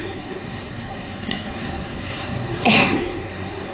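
A single short cough about three seconds in, over faint background noise.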